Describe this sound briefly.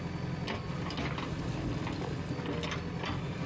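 JCB 3DX Plus backhoe loader's diesel engine running steadily under load, with a hydraulic whine rising now and then as the backhoe arm works. Bricks and rubble knock and clatter about a dozen times as the bucket pushes down and rakes through an old brick wall.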